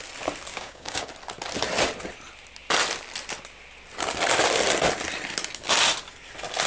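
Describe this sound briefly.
Plastic bags of LEGO pieces and paper packaging crinkling and rustling in irregular bursts as hands rummage through a cardboard box.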